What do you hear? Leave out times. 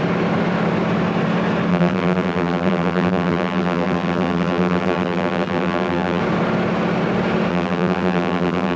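Camaro Z28's stock V8 held at high rpm near top speed, heard from inside the cabin as a steady drone under loud wind and road noise.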